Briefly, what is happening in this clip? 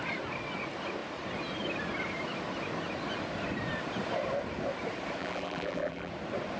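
Steady ocean surf washing on the beach under a constant chorus of short high calls from gulls and the elephant seal colony.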